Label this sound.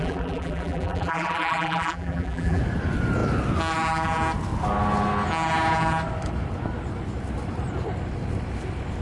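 horn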